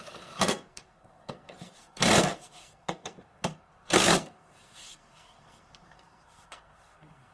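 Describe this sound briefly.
A cordless drill/driver runs in two short bursts, driving in the screws that hold a scooter seat. Several sharp knocks follow.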